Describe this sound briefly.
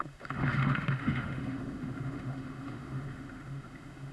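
Kayak being paddled: paddle strokes in the water and water washing along the plastic hull, with scattered small knocks and drips.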